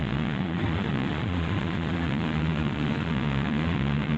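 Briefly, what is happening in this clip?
A passenger ferry's engines drone steadily under way, with wind buffeting the phone's microphone.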